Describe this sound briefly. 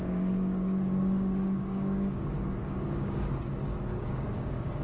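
VW Golf 7.5 GTI TCR's turbocharged 2.0-litre four-cylinder driven hard, heard from inside the cabin.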